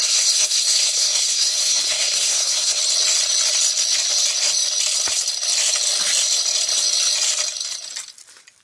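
Chain block (chain hoist) being worked by hand: its steel hand chain rattles and clinks continuously through the block as it is pulled, taking up the weight of the submersible pump and pipe column. The rattling stops about 7.5 seconds in.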